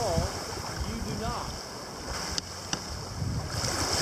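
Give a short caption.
Small waves breaking and washing over a pebble shore, with wind buffeting the microphone.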